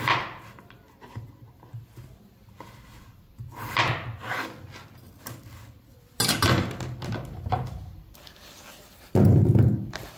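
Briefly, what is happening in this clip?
A kitchen knife cuts through raw peeled potatoes on a plastic cutting board, a run of sharp chops.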